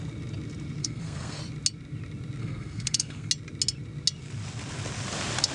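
A steady low rumble with several sharp, light clicks and clinks in the middle, and a rustling swell near the end.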